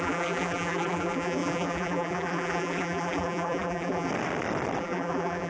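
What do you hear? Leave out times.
McDonnell Douglas MD-80's two rear-mounted Pratt & Whitney JT8D turbofans at takeoff thrust.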